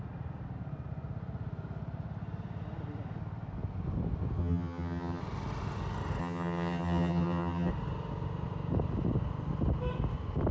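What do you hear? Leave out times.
Road traffic: vehicle engines running.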